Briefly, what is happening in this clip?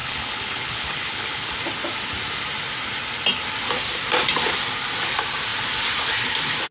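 Beef shanks, onion and pepper sizzling steadily as they sear in oil in a deep pot.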